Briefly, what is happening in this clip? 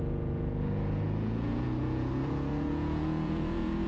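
Twin-turbo LS V8 in a Ford Fairmont running steadily at about 2,900 rpm on a hub dyno, heard from inside the cabin.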